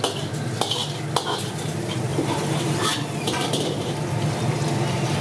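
A perforated steel ladle scraping and clinking against an iron kadai as it stirs paneer pieces deep-frying in hot oil, several clinks and scrapes over a steady sizzle. A steady low hum runs underneath.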